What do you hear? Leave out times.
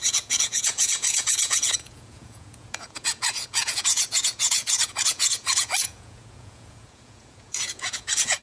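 Flat metal hand file rasping across an old throwing knife's steel blade in quick back-and-forth strokes, in several bursts with short pauses between.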